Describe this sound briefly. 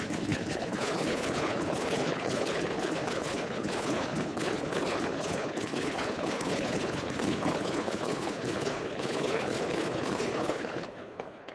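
Consumer firework cakes firing.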